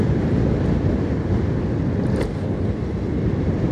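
Motorcycle riding along a road: steady engine and road noise mixed with wind rumbling on the microphone.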